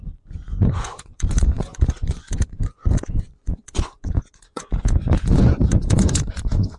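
Tennis rally: several sharp hits of the ball off racket strings and bounces on the court, over a heavy, uneven low rumble.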